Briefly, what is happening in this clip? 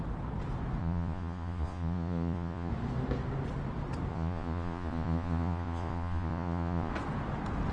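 City road traffic: a steady rumble of car engines and tyres.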